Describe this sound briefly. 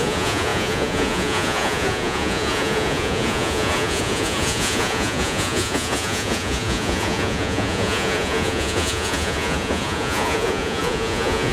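Loaded coal train's hopper cars rolling past close by.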